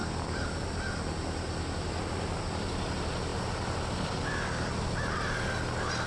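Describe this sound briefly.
Crows cawing in repeated short series, over a steady low hum.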